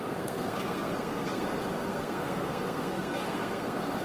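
Steady, even background hiss with no speech and no distinct events.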